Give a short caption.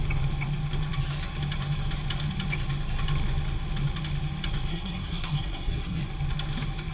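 Steady low hum of packhouse conveyor machinery on a kiwifruit packing line, with scattered light clicks and knocks over it.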